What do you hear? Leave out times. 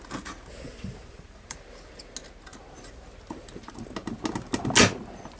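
Light metallic clicks and clinks of hand tools and loose gearbox parts being picked up and handled on a workbench.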